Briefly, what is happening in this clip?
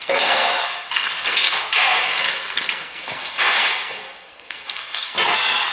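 Rusty steel truck frame from a 1968 Datsun 520 clanking and scraping against metal as it is shifted and set onto a steel welding table.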